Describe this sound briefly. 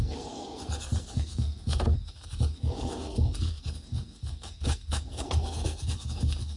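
Brass wire brush scrubbing the inside of a driveshaft U-joint yoke, in spells of rapid back-and-forth strokes with short pauses between them, cleaning dirt out of the snap-ring grooves before new bearing caps go in.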